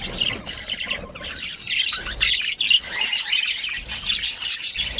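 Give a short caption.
A flock of caged budgerigars chirping and warbling without pause.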